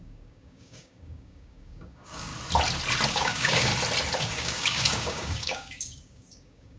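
Water running from a tap for about three and a half seconds, starting a couple of seconds in and stopping fairly abruptly.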